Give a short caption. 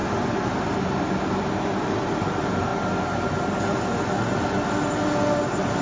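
1325 CNC router with a 5.5 kW water-cooled spindle, cutting cabinet parts out of board as the head travels along its cut path. A loud, steady machine noise with a humming tone that fades in and out.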